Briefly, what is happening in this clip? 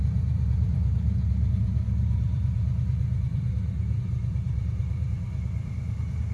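Chevrolet Impala's engine idling with a steady, deep exhaust rumble through its newly fitted exhaust.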